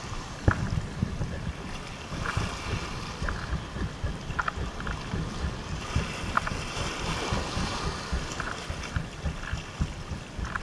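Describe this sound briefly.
Wind buffeting the microphone over sea water lapping at the shore, with scattered faint clicks.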